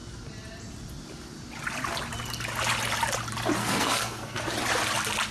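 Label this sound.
wading footsteps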